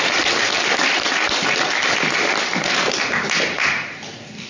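Audience applauding, fading out about three and a half seconds in.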